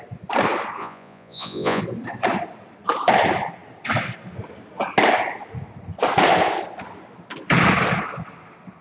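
A squash rally: the ball is struck by rackets and smacks off the court walls, a sharp, echoing hit roughly every second. A brief high squeak comes about a second in.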